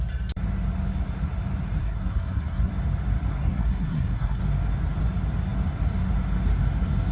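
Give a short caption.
Diesel locomotives of a heavy freight train running, a steady low rumble that slowly grows louder as the train comes closer.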